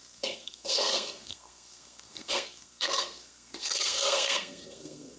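Metal spatula scraping and stirring rice flour into gravy in an earthenware pot, in a string of about six short rasping strokes.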